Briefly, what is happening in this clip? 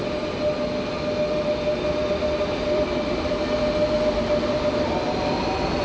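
Renfe Class 447 electric commuter trains running along an underground station platform.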